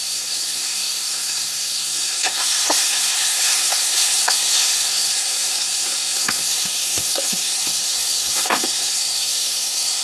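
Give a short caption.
Food sizzling as it fries in a pan: a steady hiss, broken by scattered sharp clicks and taps of a utensil stirring it.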